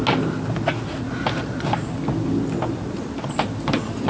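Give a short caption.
A pointed self-tapping screw being turned by hand with a screwdriver into the plastic of a Green Cone digester's lid, biting into a plastic backing piece on the inside. Scattered sharp clicks at irregular intervals.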